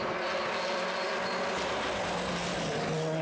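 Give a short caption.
Rally cars at full throttle passing one after another on a forest stage, engine pitch stepping with each gear change and dropping sharply as each car brakes and passes.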